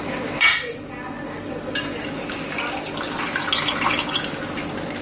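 Mesh skimmer ladle dipping into a stockpot of simmering broth: faint dripping and trickling liquid with light metal clinks, and a sharp knock of the ladle against metal about half a second in.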